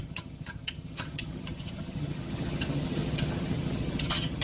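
Scattered light clicks and taps of metal engine parts being handled, over a steady low hum.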